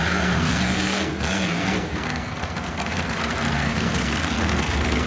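Monster truck engine revving and running, its pitch rising and falling in the first couple of seconds, then settling to a steadier rumble.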